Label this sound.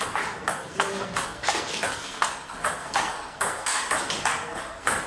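table tennis ball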